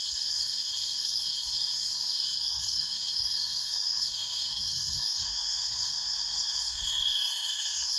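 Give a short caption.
Chorus of cicadas buzzing in a dense, continuous high-pitched drone.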